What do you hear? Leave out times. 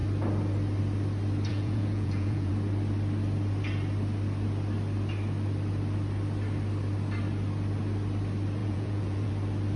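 A steady low machine hum with a constant pitch.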